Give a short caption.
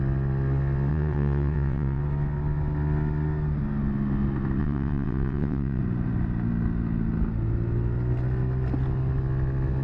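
A 50 cc Kuba Blueberry scooter's engine running through an aftermarket Akrapovic exhaust while riding. Its pitch falls and rises several times as the throttle is eased and opened again.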